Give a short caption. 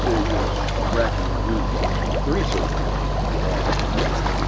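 A steady low hum, with faint, distant voices talking now and then over it.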